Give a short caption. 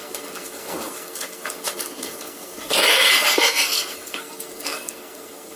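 Labradoodle and basset hound play-fighting.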